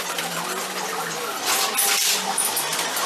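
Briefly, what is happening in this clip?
Metal tools and loose metal parts clinking and clattering.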